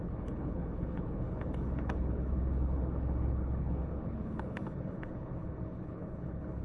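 Steady low rumble of a car heard from inside its cabin, with a few faint ticks.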